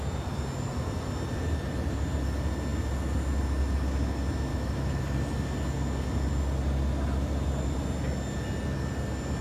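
Aircraft engines running with a steady, unchanging drone, with a few faint high steady tones above it.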